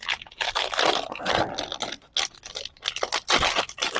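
Foil wrapper of a baseball card pack being torn open and crinkled by hand: irregular crackling and tearing that stops near the end.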